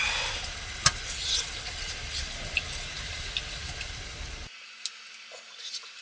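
Steady wind rumble and hiss on the microphone out in the snow, with one sharp click about a second in. About four and a half seconds in it cuts to a much quieter sound with a few small plastic crinkles.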